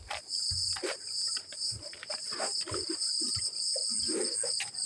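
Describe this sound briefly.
Crickets chirping steadily in a night chorus, with scattered knocks, scuffs and footfalls as someone walks through the yard.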